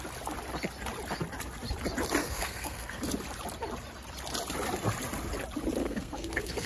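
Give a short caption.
Mixed flock of ducks (tufted ducks, northern pintails and common pochards) jostling on the water, with irregular splashing and duck calls.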